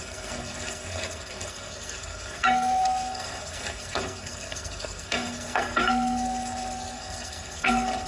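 Fish fillets sizzling steadily in oil in a large aluminium pot, while a wooden spatula spreading masala over them knocks against the pot about seven times, most knocks leaving a short metallic ring.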